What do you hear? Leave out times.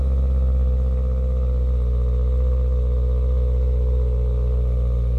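BMW E91 M3 wagon's V8 idling steadily through a Valvetronic valved exhaust with the valves closed, still warming up just after a start. It is an even, deep exhaust note that holds one pitch, with no revs.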